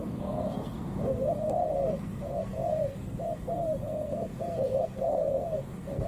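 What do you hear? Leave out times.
Spotted doves cooing, a steady, unbroken run of short, arched coo notes. A few brief, high chirps from small birds break in here and there.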